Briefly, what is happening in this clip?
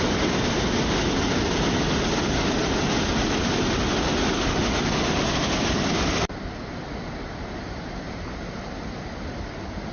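Rhine Falls' rushing water and rapids, a steady even noise.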